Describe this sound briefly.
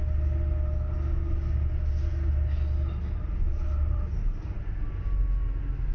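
Interior sound of a New Flyer D40LFR diesel city bus driving at road speed: a steady low engine drone with a thin whine above it that slowly falls in pitch.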